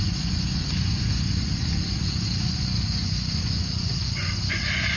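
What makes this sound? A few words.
engine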